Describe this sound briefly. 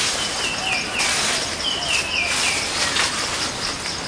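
Forest ambience: a steady high-pitched insect drone.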